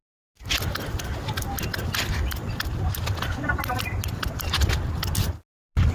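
Scissors snipping side shoots and lower leaves off tomato plants: a run of sharp, irregular clicks, broken twice by brief dropouts to silence.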